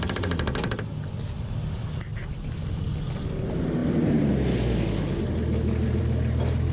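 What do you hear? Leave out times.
Four-wheel-drive vehicle's engine revving up and dropping back again and again under changing throttle, as when working over off-road terrain.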